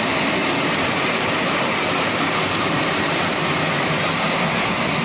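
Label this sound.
airliner cabin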